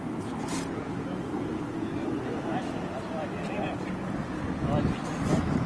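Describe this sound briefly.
Tennis balls struck by rackets in a doubles rally.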